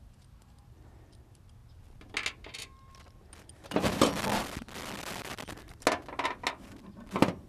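Small metal parts of a wire rope clip (U-bolt, saddle and nuts) and a steel cable being handled, clinking and rattling in short clicks, with a longer scraping rattle about four seconds in.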